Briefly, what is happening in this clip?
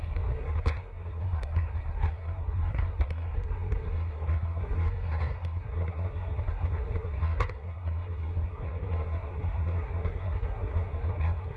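Wind buffeting the microphone of a handlebar-mounted camera on a road bike riding at about 27–28 mph in a bunch, a loud steady rumble with road and tyre noise.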